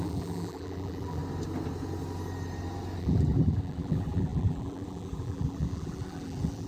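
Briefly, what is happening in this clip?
Hitachi EX120-1 hydraulic excavator's diesel engine running steadily under digging load. Three louder spells of knocking and clatter cut through it as the machine works.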